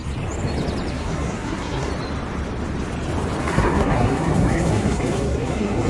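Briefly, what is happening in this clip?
Nature ambience.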